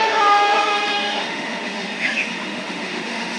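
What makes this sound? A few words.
train horn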